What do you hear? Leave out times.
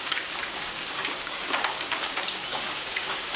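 Steady heavy rain with many sharp drop ticks.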